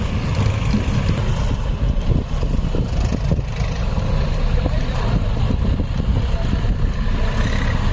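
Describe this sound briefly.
Diesel engines of a JCB 3DX backhoe loader digging and loading soil and a John Deere tractor, running with a steady low drone.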